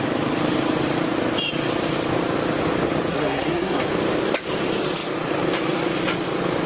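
A vehicle running steadily: a constant engine hum over a dense rushing noise, with a few faint clicks.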